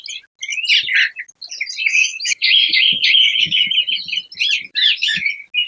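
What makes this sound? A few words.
birds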